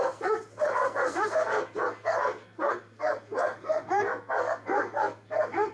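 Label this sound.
dog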